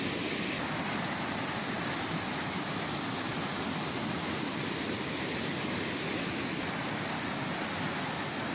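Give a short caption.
Steady rush of floodwater pouring down a rocky cutting and flowing fast across a railway track.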